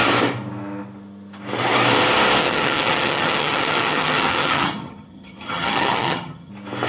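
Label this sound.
sewing machine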